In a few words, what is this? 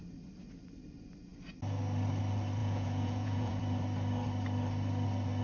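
forging hammer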